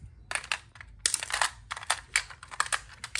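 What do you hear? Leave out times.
Batteries being pressed into a toy police car's plastic battery compartment: an irregular run of small plastic clicks, taps and rattles.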